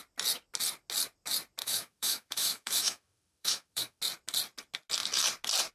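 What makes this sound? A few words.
wire brush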